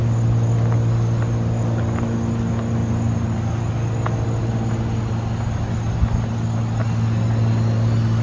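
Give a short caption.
A steady, low mechanical drone, like an engine running at a constant speed, with several overtones.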